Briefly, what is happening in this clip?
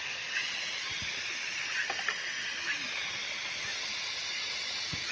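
Steam hissing steadily out of the top of a sealed clay pot (surahi) with chicken cooking inside, escaping like steam from a pressure cooker. A few faint clicks sound through the hiss.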